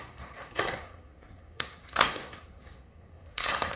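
Belbien wood-grain self-adhesive vinyl film rustling and crinkling in three short bursts as it is lifted and reapplied against a cabinet side panel.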